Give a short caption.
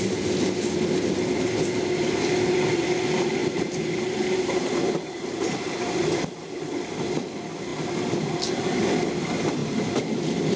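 Electric multiple-unit commuter train running on the track, heard from inside the rear car: a steady hum with clickety-clack over the rail joints.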